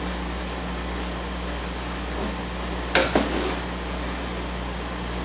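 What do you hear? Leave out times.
A few sharp knocks as hand tools and a canvas-covered wooden stretcher frame are handled and set down on a worktable.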